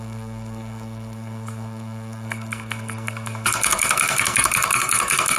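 Outemu Blue clicky mechanical key switches pressed in quick succession, a fast run of sharp clicks at about ten a second for two seconds. Before it, a steady electrical mains hum runs and then stops as the clicking begins.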